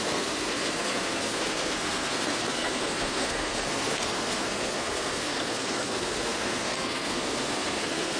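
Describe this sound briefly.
A loud, steady rushing noise like heavy rain.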